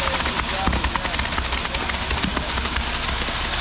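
Wet concrete sliding down a concrete mixer truck's chute into a footer trench, a dense steady crackling and scraping, over the low steady rumble of the truck's engine running.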